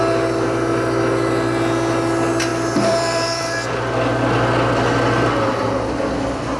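Jet combination jointer/planer running and planing a board to 3/4 inch, with the cutting noise of the cutterhead on wood until about three and a half seconds in. The machine's motor runs on after that, then is switched off about five seconds in and winds down.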